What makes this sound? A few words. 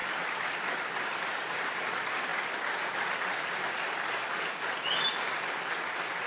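applause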